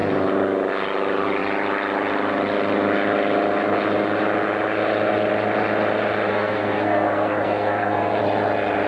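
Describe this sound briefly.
Hughes 300 light helicopter flying low, its piston engine and rotor running as a steady drone with a fast pulsing beat.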